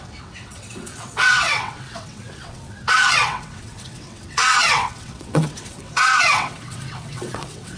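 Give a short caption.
Domestic fowl calling.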